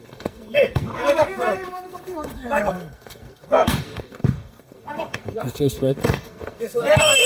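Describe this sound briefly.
Volleyball rally with players shouting and several sharp smacks of the ball being hit.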